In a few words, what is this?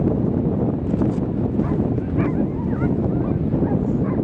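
dog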